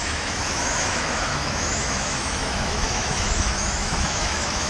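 1/10-scale electric RC touring cars racing: the high whine of their brushless motors and drivetrains rises several times as cars accelerate out of corners, over a steady low rumble.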